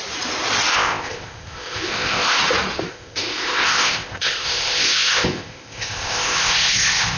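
A filthy shaggy rug being worked over in repeated long swishing strokes, about six, each swelling and fading over roughly a second.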